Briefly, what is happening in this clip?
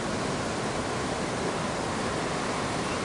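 Small ocean waves breaking and washing up a sandy beach: a continuous rush of surf that swells a little now and then.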